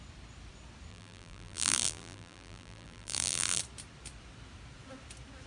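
A cicada seized by a praying mantis gives two short, harsh buzzes about a second and a half apart, the distress squawk of a caught cicada. A few faint clicks follow near the end.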